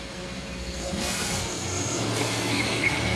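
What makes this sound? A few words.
CNC lathe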